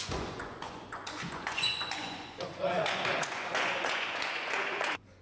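Table tennis rally: the ball clicks sharply off paddles and table and shoes squeak on the court floor. The point ends in spectators applauding and shouting, which cuts off suddenly about four and a half seconds in.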